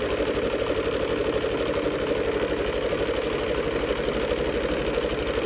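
Domestic electric sewing machine running steadily, stitching a seam through layers of cotton fabric with a fast, even needle rattle.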